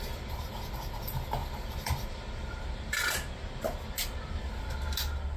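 A few small, irregular clicks and taps of wire and alligator clips being handled on a helping-hands soldering stand, the loudest a little over two and a half seconds in, over a low steady hum.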